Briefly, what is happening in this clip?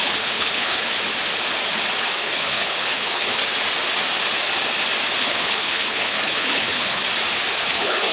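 Small waterfall spilling down a rock face, an even, unbroken rush of splashing water.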